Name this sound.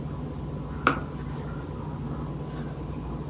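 phone taps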